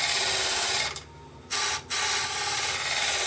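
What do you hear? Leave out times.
Diamond parting tool cutting into a wood blank spinning on a mini wood lathe, flattening an end face that has turned convex: a steady scraping hiss of the cut in several long passes, with brief breaks.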